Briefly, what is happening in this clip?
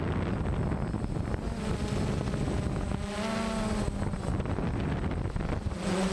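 DJI Phantom quadcopter's electric motors and propellers whining in flight, heard from the camera on board.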